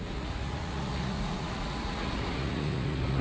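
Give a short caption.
Boat's 250 hp motor running at speed, with the rush of water and wind.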